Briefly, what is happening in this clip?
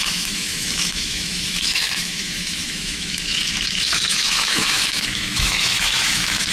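Florida spiny lobster tails sizzling in hot olive oil in a stainless steel skillet.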